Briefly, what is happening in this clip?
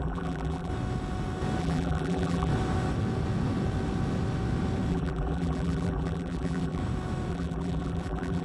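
RMRC Nano Skyhunter's electric motor and propeller whining in flight, heard from the onboard camera.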